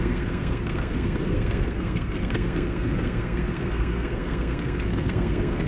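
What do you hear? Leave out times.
Car driving across rough grassland, heard from inside the cabin: a steady low engine and tyre rumble with a constant hum and scattered small knocks and rattles.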